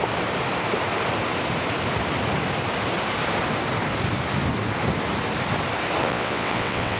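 Steady roar of the Aagaya Gangai waterfall, a tall cascade plunging onto rocks and throwing heavy spray into the air.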